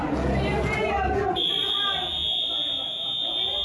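Fire alarm sounding one steady, piercing high-pitched tone that starts abruptly about one and a half seconds in, over a room of people talking.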